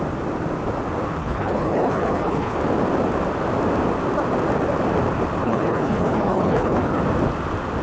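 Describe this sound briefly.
Sea waves breaking and washing up a sandy beach.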